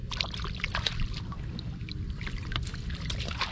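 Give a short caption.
Shallow rice-field water sloshing and splashing in irregular bursts as someone wades and gropes for fish by hand, over a steady low rumble.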